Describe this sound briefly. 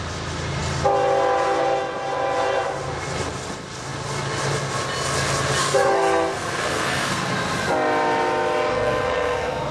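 Norfolk Southern diesel freight locomotive's multi-note air horn blowing a chord in a series of long and short blasts as the train approaches. After a pause it sounds long, long, short.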